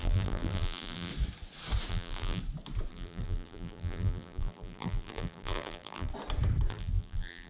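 Bubble wrap crinkling and rustling as a wrapped bicycle frame is handled, with many dull knocks of the frame and hands moving, and a few sharp clicks near the end.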